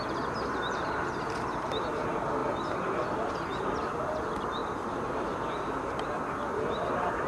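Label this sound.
ambience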